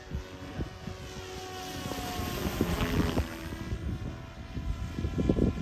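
Raw 420 radio-controlled helicopter flying overhead, its rotor and motor giving a steady whine. The whine grows loudest as it passes close about three seconds in, with a gusty low rumble near the end.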